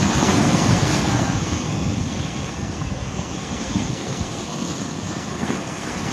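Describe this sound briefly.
Small Baltic Sea waves washing in over a pebble and boulder shore.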